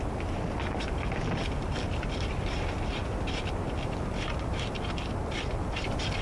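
Carbon-steel bushcraft knife blade scraping birch bark on a log into tinder, a run of short, irregular scraping strokes.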